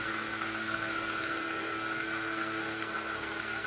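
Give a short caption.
Electric wood planer running with a steady motor whine.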